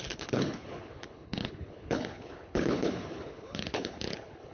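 Aerial fireworks shells bursting overhead: a run of sharp bangs at irregular intervals, about every half second to a second, several close together in the second half, each trailing off in an echo.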